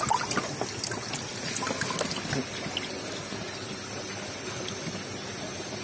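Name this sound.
rooster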